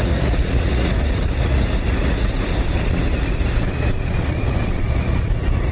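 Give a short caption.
Motorcycle engine running steadily at road speed.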